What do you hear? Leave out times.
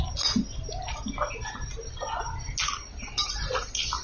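A person eating rice and curry by hand: faint chewing and mouth smacks.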